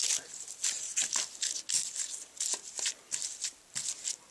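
Irregular crinkling and rustling of plastic and paper wrappers being handled, a quick run of short crackles.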